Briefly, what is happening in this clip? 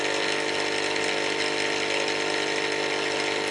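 Aquarium air pump buzzing steadily.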